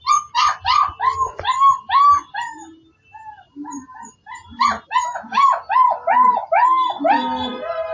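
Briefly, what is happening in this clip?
German Shepherd puppy whining.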